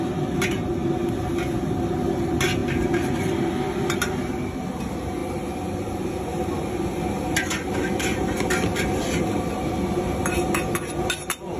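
Long-handled steel wok spatula and ladle clanking and scraping against the wok and a serving plate as noodles are tossed and plated: sharp metal clanks, scattered at first, then coming in quicker runs in the second half. Under them is a steady rush, likely the gas wok burner.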